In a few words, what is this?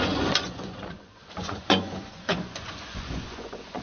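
elevator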